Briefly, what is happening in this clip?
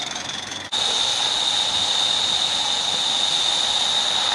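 Gas-fired Aster Krauss 0-4-0 gauge 1 live steam model locomotive hissing steadily, over a steady high-pitched whine.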